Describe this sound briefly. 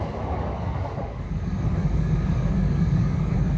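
Tokyo Waterfront Area Rapid Transit 70-000 series electric train pulling out of a station: its motor whine rises slowly in pitch as it picks up speed, over the rumble of the cars running past.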